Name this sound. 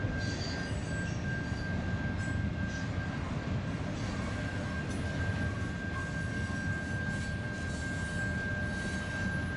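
freight train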